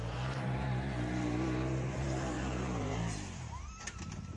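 Side-by-side UTV engine running hard at steady high revs while climbing a steep dirt hill, easing off about three and a half seconds in. A few sharp knocks follow near the end.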